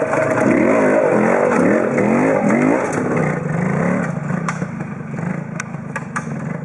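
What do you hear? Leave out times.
Classic trials motorcycle engines running and being blipped as riders climb rocky sections, in uneven bursts of throttle rather than a steady run.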